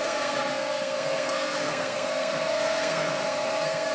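Electric motor and reduction gearbox of a foam-concrete mixer running at a steady speed, with an even whine that holds one pitch.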